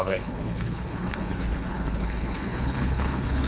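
Steady low rumble of background noise, with a man's voice only at the very start.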